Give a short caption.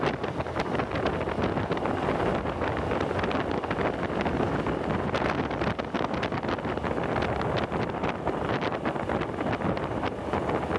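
Wind buffeting the microphone on a moving motorcycle, a steady rush with irregular crackles, over the engine and road noise of the ride.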